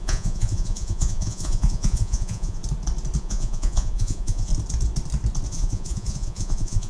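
Fast typing on a computer keyboard, a dense run of key clicks that stops briefly shortly before the end.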